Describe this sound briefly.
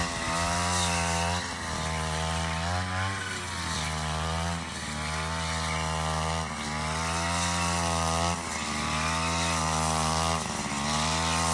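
Small two-stroke engine running steadily.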